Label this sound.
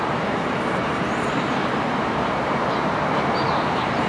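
traffic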